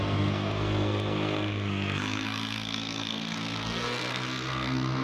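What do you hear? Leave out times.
Road traffic.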